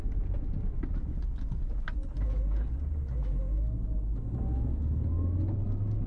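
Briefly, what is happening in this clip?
Suzuki Grand Vitara's 2.0-litre four-cylinder petrol engine running under load as it crawls over rough off-road ground. The revs rise and fall slowly over a heavy low rumble, with a few light knocks.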